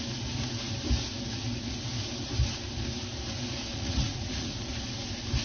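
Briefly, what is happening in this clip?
Diced meat and onions sizzling in a nonstick frying pan.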